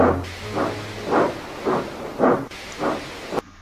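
Steam locomotive chuffing at a steady pace of about two puffs a second over a faint hiss; it cuts off suddenly near the end.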